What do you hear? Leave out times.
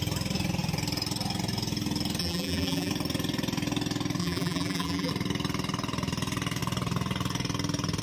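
An engine running steadily at idle.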